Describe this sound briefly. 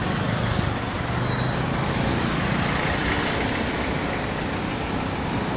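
Motorcycle engine running at low speed in slow city traffic, heard from the pillion seat, mixed with the noise of the surrounding vehicles.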